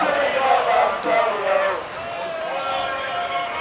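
Several distant voices calling and shouting over each other above a low crowd murmur, with no close commentary.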